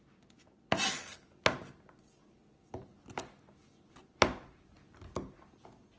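Chef's knife chopping through small blocks of melt-and-pour soap and hitting the cutting board, about eight irregular chops.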